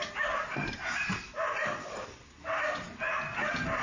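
A dog barking repeatedly in quick runs of short barks, with a few sharp knocks from the rear seat being handled.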